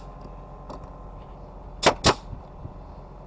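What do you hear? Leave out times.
Pneumatic nail gun driving nails into pressure-treated wood boards, eight shots, each a sharp double crack of the nail firing and the driver returning.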